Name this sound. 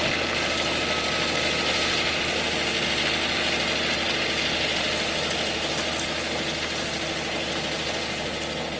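tractor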